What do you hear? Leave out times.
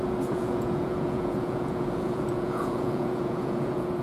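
Steady mechanical hum of shop machinery with one constant pitched tone.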